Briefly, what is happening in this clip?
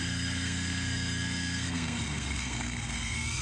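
Ryobi string trimmer running at speed with a high whine.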